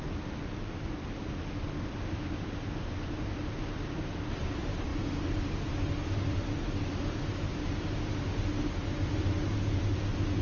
Hofstrasse, Birsfelden, Schweiz - Kraftwerk Birsfelden
inside a hydro-electric powerplant
Take a dive down to the turbines and listen to the rotation from the inside. The noise is transmitted directly through the building's concrete structure up to the iron handrail of the pedestrian bridge, where the sound is picked up with the modified magnetic pickup from a bass guitar.
Recorded on a Zoom H6 with added sound from the MS microphone.